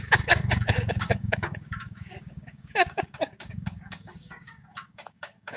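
Irregular metallic clicks and taps from a hand tool working on bolts behind the front fender of a 1948 Willys Jeep, over a low hum that fades about three and a half seconds in.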